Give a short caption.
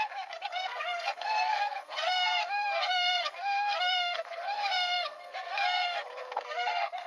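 A flock of whooper swans calling.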